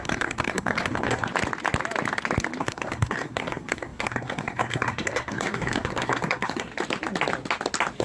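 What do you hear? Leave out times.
Crowd applauding.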